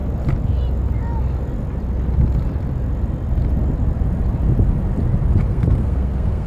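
Steady low wind-and-road rumble on a camera riding a Citi Bike through city traffic, with a few sharp knocks from the bike.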